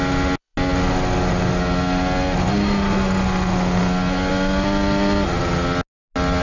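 Formula 1 car's 1.6-litre V6 turbo-hybrid engine (Honda RA621H in the AlphaTauri AT02) at high revs, its pitch dipping and rising as the car shifts between sixth and fifth through a corner and accelerates out. The sound cuts out completely for brief moments several times.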